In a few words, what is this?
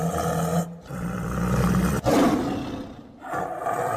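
big cat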